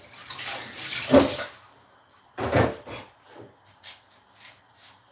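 Food-prep handling at a kitchen counter: a rustling clatter at the yellow plastic bowl lasting about two seconds, another shorter one about two and a half seconds in, then faint light clicks as a red onion is peeled with a knife.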